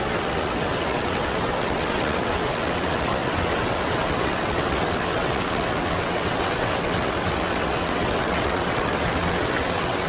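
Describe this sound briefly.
Heavy rain falling steadily on a paved courtyard and a canopy roof, with water pouring off the canopy's edge; an even, unbroken hiss throughout.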